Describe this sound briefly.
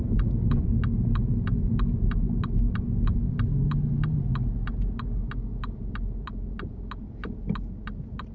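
Inside a moving car, the engine and road rumble run steadily.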